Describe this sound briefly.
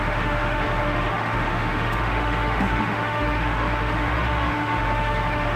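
Ship's machinery running with a steady, unchanging hum, a constant tone held in it.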